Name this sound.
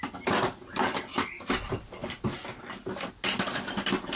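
tool handling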